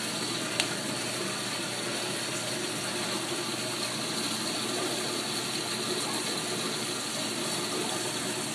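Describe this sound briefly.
Steady rush of water pouring from a saltwater aquarium's overflow drain pipe into the sump below the tank.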